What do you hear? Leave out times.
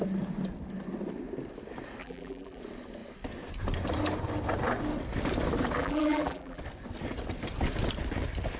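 Mountain bike ridden fast down a forest dirt trail: the rolling noise of the tyres over dirt and roots, with the bike rattling over bumps. It comes in surges that drop away briefly a few times.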